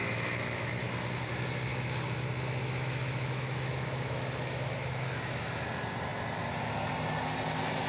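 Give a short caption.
Small youth ATV engines running on a dirt oval.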